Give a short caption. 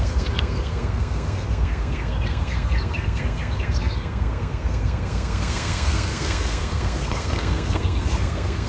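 Outdoor ambience: a steady low rumble.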